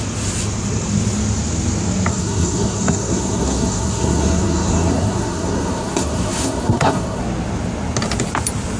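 Small sharp clicks and knocks of a screw and screwdriver being fitted to the glove box's damper strut, clustered in the second half, over a steady low hum.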